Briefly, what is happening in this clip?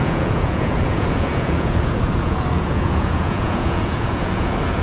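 Steady city street traffic: motor vehicles running past.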